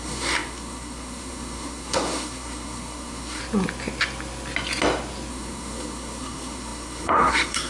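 Chef's knife knocking on a plastic cutting board as dried figs are cut into small pieces: a handful of separate strokes with pauses between, and a louder knock near the end.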